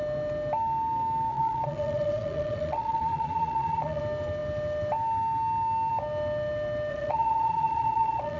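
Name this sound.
crossing alarm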